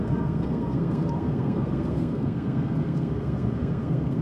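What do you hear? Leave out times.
Steady cabin noise of an Airbus A330 airliner climbing after take-off, heard from a window seat: a loud, even rumble of engines and airflow, heaviest in the low range, with faint thin tones above it.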